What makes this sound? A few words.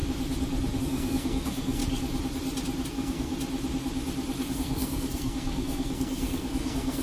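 air compressor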